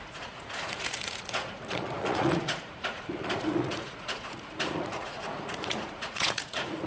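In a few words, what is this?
pigeon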